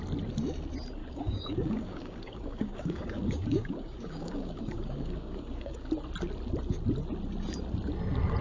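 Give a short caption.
Flowing water splashing and churning steadily around the submerged paddles of a small prototype water wheel.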